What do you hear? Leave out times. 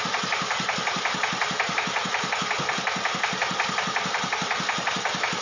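Dongfeng diesel engine running steadily with a fast, even beat, powering a band saw whose blade is ripping a log lengthwise.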